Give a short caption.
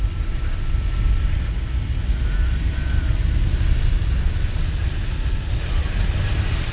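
Car driving on a snowy road, heard from inside the cabin: a steady low rumble of engine and tyre noise.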